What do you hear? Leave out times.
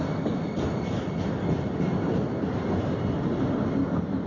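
Autorack freight cars rolling past on the rails: a steady rumble of wheels on track.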